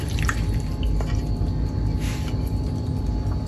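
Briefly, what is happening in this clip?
Mola fish curry with radish and green onion bubbling wetly in a frying pan of spiced water, with a few light clicks from a spatula in the pan, over a steady low hum.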